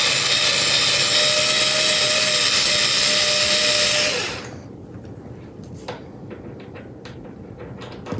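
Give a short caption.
Black+Decker cordless screwdriver backing out long Phillips screws from an amplifier cabinet.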